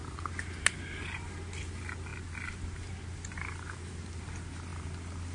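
A ginger street cat making a few faint, short sounds, with one sharp click about half a second in, over a steady low hum.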